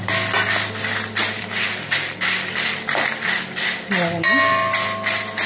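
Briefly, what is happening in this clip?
Wooden spatula stirring and scraping dried red chillies around an aluminium kadai, dry-roasting them without oil, in quick repeated strokes.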